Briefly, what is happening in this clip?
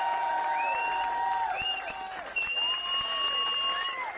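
Concert audience applauding and cheering, with several long, high held cries from different voices overlapping above the clapping.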